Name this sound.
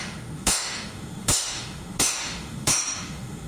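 hammer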